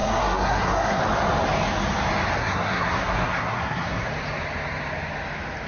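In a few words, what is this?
engine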